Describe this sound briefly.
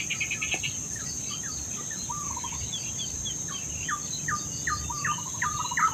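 Small birds calling.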